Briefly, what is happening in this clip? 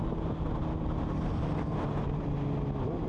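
Suzuki GSX-R1000 inline-four sport bike engine slowing down through the gears with wind rush. In each gear the pitch falls, and it jumps up at each of three downshifts.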